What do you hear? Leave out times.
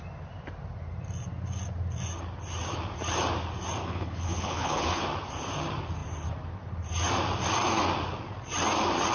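The brushless motors (Racerstar BR2212 1000KV) of a quadcopter with 10-inch props spin up in repeated throttle bursts, their whine rising and falling.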